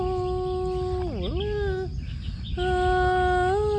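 A person humming a slow tune in long held notes, the pitch sliding down and back up, with a short break about two seconds in.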